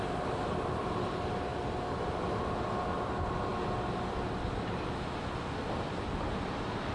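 Ro-Ro passenger ferry's machinery running steadily as it comes alongside the quay, a low rumble with a faint whine that fades out about halfway through.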